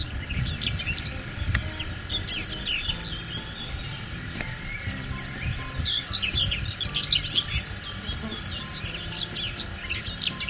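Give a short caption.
Birds singing in an open meadow.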